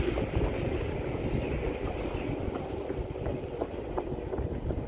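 Low, uneven rumble of wind and road noise on the microphone of a camera moving along a street, with a few faint light ticks.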